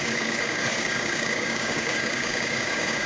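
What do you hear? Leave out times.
Milling machine with an end mill cutting into an aluminum AR-15 lower receiver, running steadily with a constant high whine.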